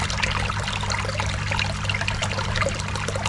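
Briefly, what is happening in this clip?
Water trickling steadily into a koi pond, over a low steady hum.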